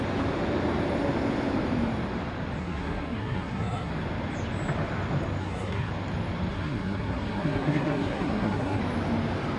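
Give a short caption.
Wisconsin and Southern freight train rolling past with a steady rumble.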